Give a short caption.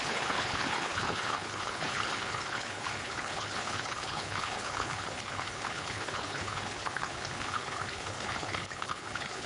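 Chicken thigh pieces deep-frying in hot oil in a pan.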